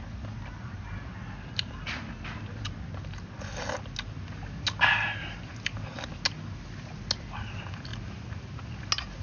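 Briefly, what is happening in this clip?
A person eating chicken on the bone: chewing and smacking with scattered short sharp clicks, over a steady low background rumble.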